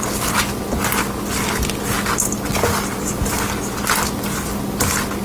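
Rubber spatula folding dressed baby spinach leaves in a metal bowl: soft, irregular wet rustling and squishing of the leaves.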